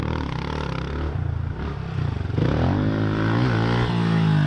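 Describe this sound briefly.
Small pit bike's engine revving up and dropping back again and again as the rider opens and closes the throttle through the turns and jumps of a dirt track.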